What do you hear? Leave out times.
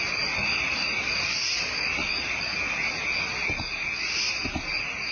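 Crickets trilling steadily at night.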